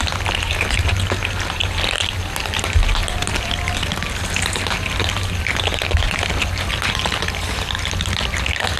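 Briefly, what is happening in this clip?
Several cats crunching dry kibble. It is a dense, irregular run of sharp crunches and clicks from many mouths at once.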